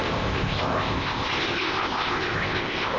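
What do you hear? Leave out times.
Jet engines of Canadair CT-114 Tutor aircraft running: a loud, steady rushing noise of turbojets in flight.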